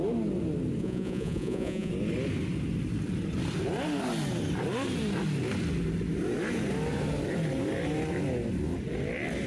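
Superbike engines, among them a green Kawasaki sport bike, revving as the bikes roll past slowly. Repeated throttle blips rise and fall in pitch, with more than one engine overlapping.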